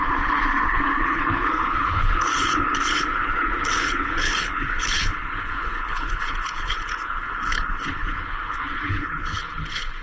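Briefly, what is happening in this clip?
Steel brick trowel scraping and tapping mortar on the brickwork, a scattered run of short scrapes and clicks over a steady hiss.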